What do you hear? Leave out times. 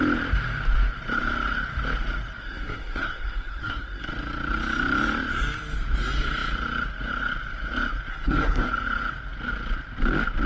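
Dirt bike engine revving up and down as the rider accelerates and eases off on a rough track. Frequent sharp clattering knocks from the bike hitting bumps run through it.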